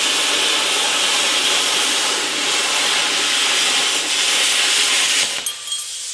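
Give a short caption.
Hypertherm Powermax45 XP plasma torch with fine-cut consumables cutting sheet steel freehand.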